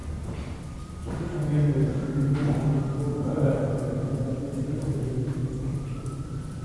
Valbonnais, France - Valbonnais mine
Resonance in the Valbonnais cement underground mine. Friends are walking more and more far. It's becoming hard to understand them because of the underground cathedral reverberation.
24 May